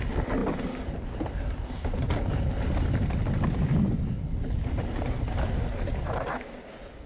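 Wind buffeting the camera microphone and mountain-bike tyres rumbling over a dirt trail at speed, with scattered knocks from the bike over bumps. It starts suddenly just after the start and eases off near the end.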